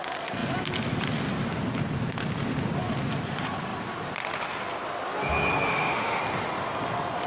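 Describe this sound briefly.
Ice hockey arena sound: a steady murmur of the crowd, swelling now and then, with several sharp clicks of sticks and puck on the ice.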